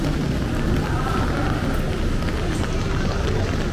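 Street ambience: footsteps on wet pavement and passers-by talking, over a steady low rumble.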